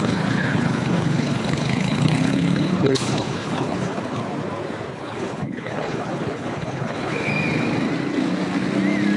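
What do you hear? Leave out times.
Busy city street ambience: people talking nearby over steady road traffic.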